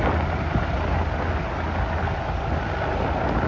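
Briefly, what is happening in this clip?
Wind buffeting the microphone over a steady low engine rumble.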